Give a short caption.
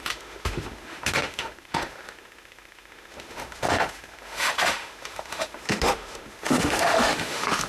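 Irregular footsteps crunching over debris and old wooden boards, with scattered knocks.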